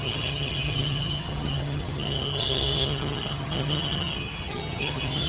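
Road traffic running steadily, with several short vehicle horn toots over it.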